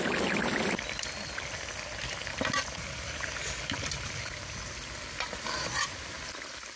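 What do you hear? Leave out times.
Chicken pieces sizzling in oil in a two-handled wok while a metal spatula scrapes and knocks against the pan.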